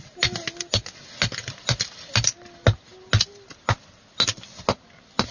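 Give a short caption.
Hand hammer striking and chipping flat stone slabs.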